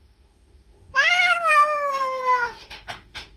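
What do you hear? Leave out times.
Domestic cat meowing.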